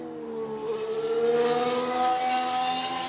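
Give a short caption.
McLaren MCL34 Formula 1 car's Renault E-Tech 19 turbocharged V6 hybrid engine.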